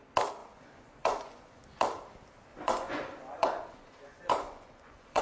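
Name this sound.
cricket bat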